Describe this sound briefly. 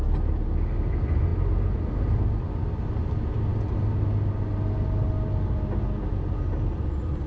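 Class one articulated lorry on the move, heard from inside the cab: the diesel engine and road noise make a steady low rumble.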